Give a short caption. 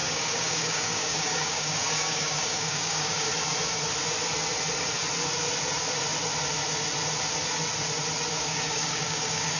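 Six small quadcopter drones flying together, their propellers making a steady high whirring hiss with several overlapping motor hums.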